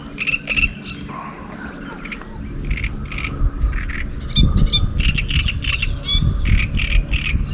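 Small birds chirping and calling in many short, quickly repeated notes, with a low rumble underneath that swells about halfway through.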